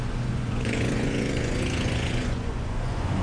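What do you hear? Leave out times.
Steady rumble of road traffic.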